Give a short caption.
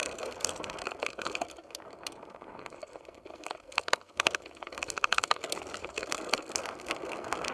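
Mountain bike ridden over a dirt and gravel track: the tyres crunch over the ground and the bike clatters and rattles without a break.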